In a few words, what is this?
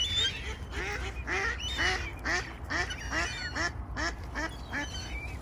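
duck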